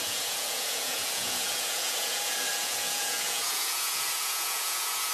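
Titan 1300 W wet-and-dry shop vacuum running steadily with an even hiss; its tone shifts slightly about two-thirds of the way through.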